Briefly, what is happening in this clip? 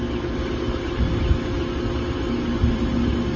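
2001 York 2-ton central air conditioner running steadily: a constant hum with several steady tones from the compressor and condenser fan, over an uneven low rumble.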